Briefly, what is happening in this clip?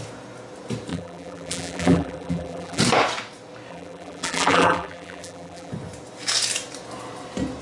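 Chef's knife cutting the ends off an onion on a plastic cutting board: about five sharp knocks of the blade on the board, irregularly spaced.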